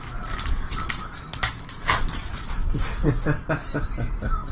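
Foil trading-card pack wrapper crinkling and being torn open by hand, with several short sharp rips in the first half. A brief murmur of a voice follows about three seconds in.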